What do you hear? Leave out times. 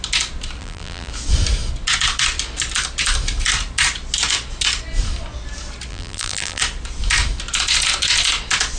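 Computer keyboard being typed on in quick bursts of keystrokes with short pauses between, as shell commands and file edits are entered.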